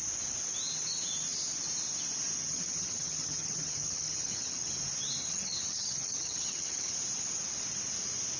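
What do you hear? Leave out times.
Cicadas in a continuous, high-pitched, unbroken drone, with short bird chirps now and then.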